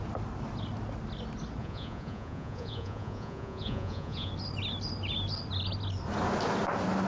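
Small birds chirping and twittering over a quiet outdoor background. About five and a half seconds in, this cuts off abruptly into a louder, hissy background with a few sharp clicks.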